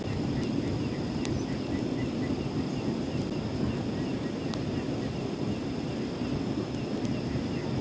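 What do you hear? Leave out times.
Wood campfire crackling, with sharp pops scattered through, over a steady low rushing noise. Insects trill in a high, unbroken tone with bursts of quicker chirping.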